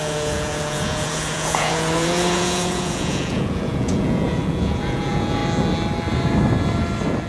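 Radio-controlled model plane's engine and propeller running up. The pitch rises sharply at the start and holds a steady drone for about three seconds as the plane takes off. It then grows fainter and mixes with rushing noise as the plane flies off.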